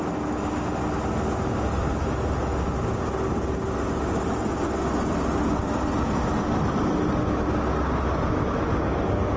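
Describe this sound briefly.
Class 43 HST diesel power car running as it rolls slowly past along the platform.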